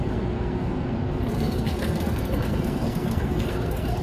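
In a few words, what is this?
water trickling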